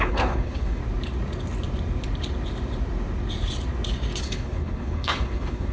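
Light clicks and clinks of a model airplane's small propeller hardware (spinner, prop nut, washer and collet) being handled and separated by hand. A brief scrape near the start, a cluster of small ticks around the middle, and one sharper click near the end.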